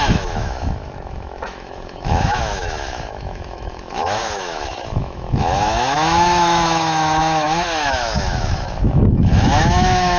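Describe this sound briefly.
Gas chainsaw idling with a few short blips of the throttle.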